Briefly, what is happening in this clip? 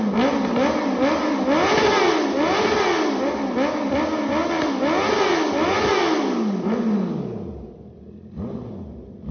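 Honda CB650R's inline-four engine, breathing through an aftermarket full exhaust system, revved over and over in neutral: quick blips that rise and fall in pitch.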